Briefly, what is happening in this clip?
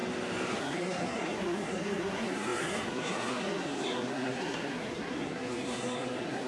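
Double-stack intermodal container well cars rolling past at a steady speed. Steel wheels keep up a continuous rumble on the rail, with scattered clicks and clunks and a steady tone running underneath.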